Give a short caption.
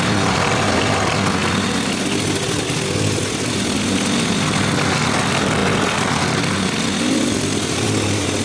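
Gas-engined walk-behind lawn mower with a rear grass bag running steadily while mowing grass.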